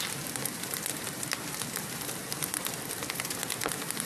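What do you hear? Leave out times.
Logs burning in a fireplace, crackling with many sharp, irregular pops and snaps over a steady soft hiss of the flames.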